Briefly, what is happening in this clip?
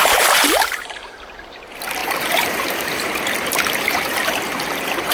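Shallow river flowing steadily over stones, with a few brief louder bursts of noise.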